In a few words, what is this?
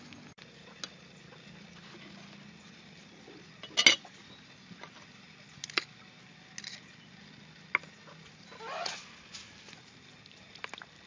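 spoon and bowl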